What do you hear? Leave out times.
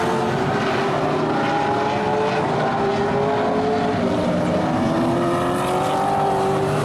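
A pack of vintage modified race cars running laps together, several engines at once, their pitch repeatedly rising and falling as the cars accelerate out of the turns and ease off into them.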